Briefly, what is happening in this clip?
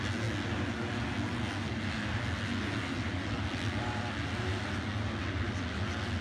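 A pack of motocross bikes racing together, their engines making a continuous loud drone of many overlapping engine notes.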